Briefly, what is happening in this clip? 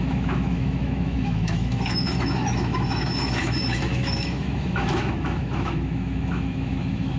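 JCB tracked excavator's diesel engine running steadily under hydraulic load while the bucket digs into a rocky bank, with scattered clanks and scrapes of the bucket and stones.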